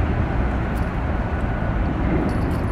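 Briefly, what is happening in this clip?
Steady low rumble of outdoor waterfront ambience.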